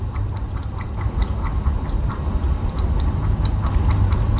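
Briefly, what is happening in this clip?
A cat at a glass bowl.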